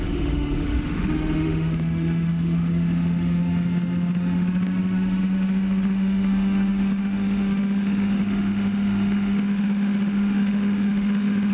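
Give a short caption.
RIB's engine running steadily under way, with water and wind rushing past.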